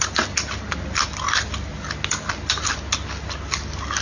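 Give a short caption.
A person chewing a cooked scorpion, its crisp shell giving a string of irregular crunches.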